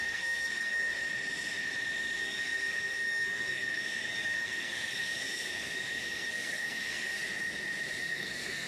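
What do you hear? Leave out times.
F-16 fighter jets taxiing with their jet engines at idle: a steady high-pitched whine over a rushing hiss.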